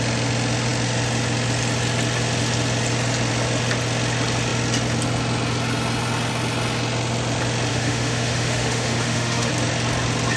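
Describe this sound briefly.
Breaded chicken deep-frying in 370 °F peanut oil in a carbon steel wok: a steady bubbling sizzle with scattered crackles. Under it runs a constant low hum.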